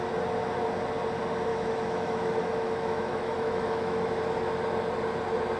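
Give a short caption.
Steady mechanical hum of reef aquarium pumps and filtration running, a strong mid-pitched drone over a constant hiss.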